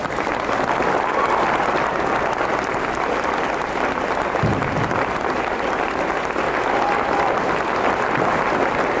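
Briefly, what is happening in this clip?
Large audience applauding steadily.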